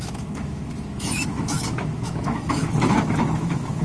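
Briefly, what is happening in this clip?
Hidromek 300 tracked excavator's diesel engine running under digging load as the bucket cuts into soil and stones.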